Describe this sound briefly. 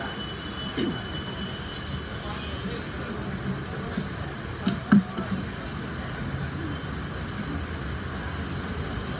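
Meeting-room ambience.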